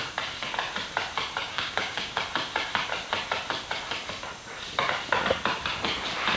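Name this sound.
dog scratching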